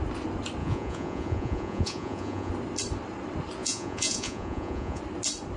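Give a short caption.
Close-up eating by hand from a steel plate of chicken curry and roti: chewing and mouth smacks with short, sharp clicks and clinks.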